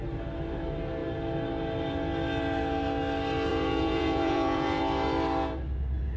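Union Pacific 9017 locomotive's air horn sounding one long blast, a steady chord of several notes lasting about five and a half seconds, over the low rumble of the train as it reaches the crossing.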